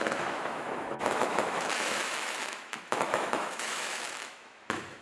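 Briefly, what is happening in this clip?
Standard Fireworks Gladiator cake firing, a rapid run of sharp launches and bursts over a continuous hiss.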